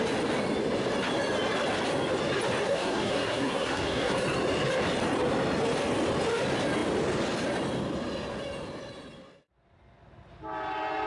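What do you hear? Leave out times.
Freight locomotive horn sounding a chord of several tones: a long blast, a short toot and another long blast as the train approaches.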